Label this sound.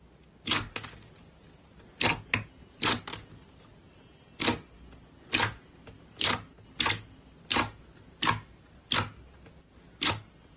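slime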